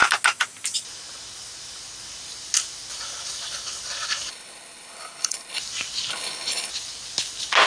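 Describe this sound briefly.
Hand reassembly of a Keyang PHD-38 hammer drill: scattered small clicks, taps and scrapes of metal parts and a hex key against its aluminium housing.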